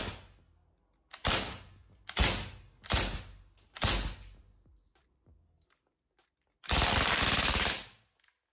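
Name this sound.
airgun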